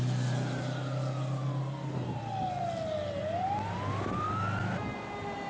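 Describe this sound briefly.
Fire truck sirens from several trucks in turn. A siren winds down over rain hiss on a wet road.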